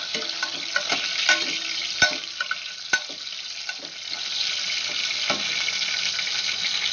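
Garlic, onion and long chilies sizzling in hot oil in a pan, with a metal spatula clicking and scraping against the pan as they are stirred in the first few seconds. After about four seconds the sizzle becomes steadier and a little louder.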